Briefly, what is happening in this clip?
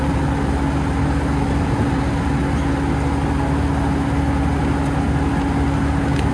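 Asphalt paver's diesel engine and machinery running steadily, a continuous low rumble with a steady hum over it.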